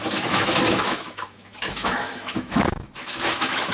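Rummaging in a fridge-freezer and taking out a plastic bag of frozen fries: rustling and clattering, with a sharp click a little under two seconds in and a heavy thud about three seconds in.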